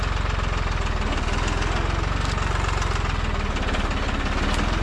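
Deutz-Fahr 55 F tractor's diesel engine running steadily at low revs.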